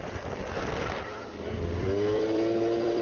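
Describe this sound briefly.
Two-stroke scooter engines running hard on the road, among them a Piaggio Zip SP fitted with a 172cc big-bore kit.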